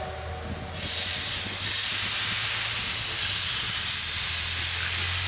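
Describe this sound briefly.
Steam locomotives, a C57 and C56 double-header, hissing steam while out of sight.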